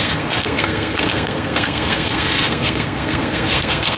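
Soft crinkling and light dabbing taps of a crumpled tissue pressed onto a damp, water-spritzed journal page, with a few quick rustles near the end.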